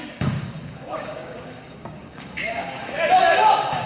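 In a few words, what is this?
volleyball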